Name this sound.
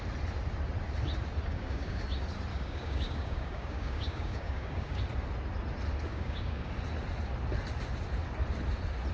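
bird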